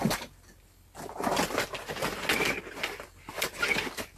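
Irregular rustling and scraping of a bare-root fruit tree's roots and twigs against a plastic pot and clothing as the tree is lowered into the pot, starting about a second in.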